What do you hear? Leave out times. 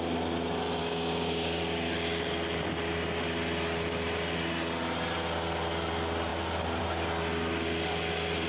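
Cessna 172's piston engine and propeller droning steadily in the cabin, with a constant low hum under a rushing noise, as the plane climbs after takeoff.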